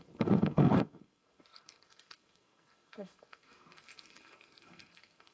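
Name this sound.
snack wrapper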